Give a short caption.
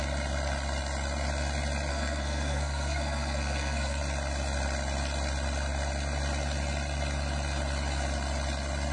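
New Holland TM-series tractor's diesel engine running steadily as it pulls a plough through the soil, a constant low drone.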